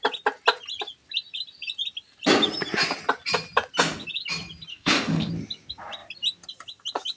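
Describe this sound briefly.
Two-day-old Aseel chicks peeping in a quick, continuous stream of high chirps. A mother hen clucks in several short bouts.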